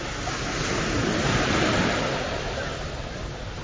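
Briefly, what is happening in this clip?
Small waves breaking and washing up on a sandy beach.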